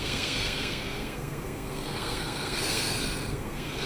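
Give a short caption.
A man breathing slowly and faintly, three soft breaths heard as gentle hisses.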